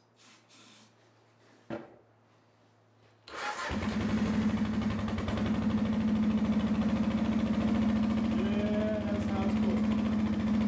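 A 2001 Kawasaki KLR650's single-cylinder four-stroke engine fires about three and a half seconds in, starting for the first time after a top-end rebuild, and settles into a steady idle. A few faint clicks from handling the bike come before it catches.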